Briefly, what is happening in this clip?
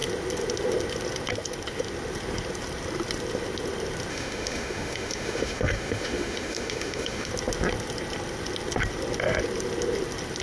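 Underwater reef ambience: a constant crackle of faint clicks, typical of snapping shrimp, over a steady low hiss.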